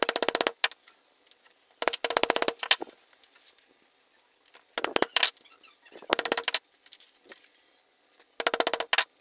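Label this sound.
hammer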